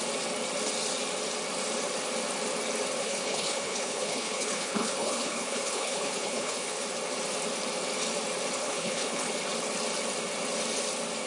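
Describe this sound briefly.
Chicken deep-frying in hot oil, a steady sizzling hiss with light crackling, over a steady hum.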